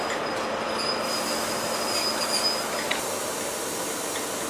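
GWR High Speed Train (Mark 3 coaches, Class 43 diesel power car) rolling slowly along a platform under braking, with a thin high brake squeal. The squeal and rolling noise end about three seconds in as the train comes to a stand.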